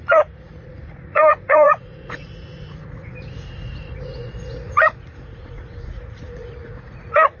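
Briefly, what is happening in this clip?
Beagle barking on a scent trail.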